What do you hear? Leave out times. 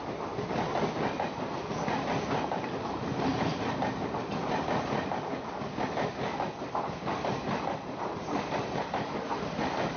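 EMD WDG-4 diesel locomotive passing at speed.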